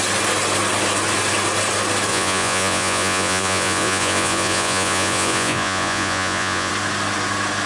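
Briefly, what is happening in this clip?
BEKO WMY 71483 LMB2 front-loading washing machine tumbling laundry in water: the inverter drive motor hums steadily under the water sloshing in the drum.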